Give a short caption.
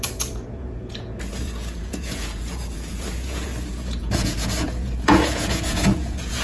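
Dishes being scrubbed with a sponge brush at a stainless steel kitchen sink.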